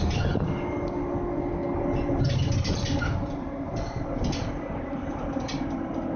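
Ikarus 412 trolleybus in motion, heard from inside: a steady electric drive hum whose tones shift in pitch, over road rumble and scattered rattles and knocks from the bodywork.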